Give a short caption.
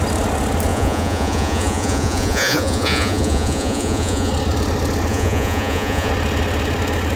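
A large engine idling steadily with a low, even hum.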